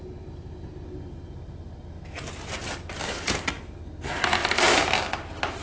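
Cardboard pizza box being closed: after a low steady hum, the cardboard scrapes and clicks a few times, then rustles and rubs more loudly for the last couple of seconds as the lid is pressed down.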